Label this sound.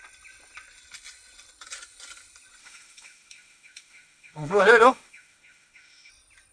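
chirping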